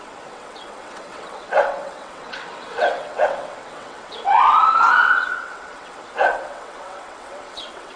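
Dog barking in single barks spaced a second or more apart, with a louder, longer cry that rises in pitch and then holds, about halfway through.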